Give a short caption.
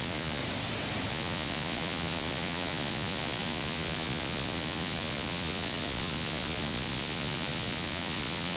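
Waterfall cascading over rocks: a steady, even rush of water.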